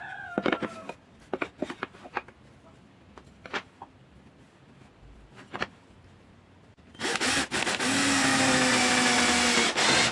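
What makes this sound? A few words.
drill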